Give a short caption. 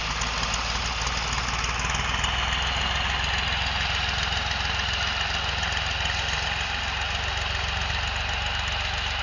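Tractor engine running as it tows a trailed boom field sprayer, with a constant hiss over it.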